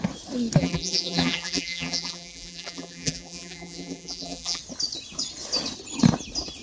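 Horses tearing up grass and chewing it, a steady run of short crunches and clicks. Small birds chirp in quick high series.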